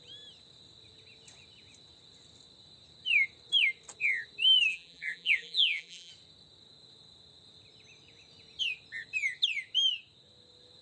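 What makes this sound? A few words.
songbird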